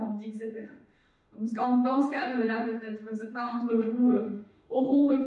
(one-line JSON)
{"title": "Centre, Ottignies-Louvain-la-Neuve, Belgique - Psychology course", "date": "2016-03-23 11:15:00", "description": "In the huge Socrate auditoire 41, a course of psychology, with to professors talking. Audience is dissipated.", "latitude": "50.67", "longitude": "4.61", "altitude": "117", "timezone": "Europe/Brussels"}